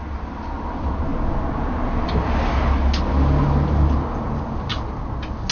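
A low rumble swells over a couple of seconds and fades again, while a few small sharp clicks come from a glass of beer being drunk from and set down on a wooden table, the last click near the end.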